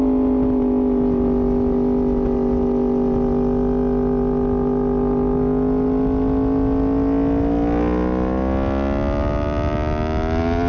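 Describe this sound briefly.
Yamaha R1 inline-four engine under load at track speed. Its note holds steady.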